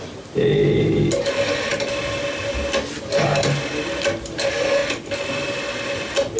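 Rotary telephone dial being wound round by finger and let go, its mechanism clicking as it spins back, several times over. A faint steady tone runs under it from about a second in.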